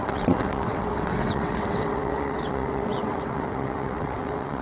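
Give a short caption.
Small birds chirping in short, high calls over steady outdoor background noise.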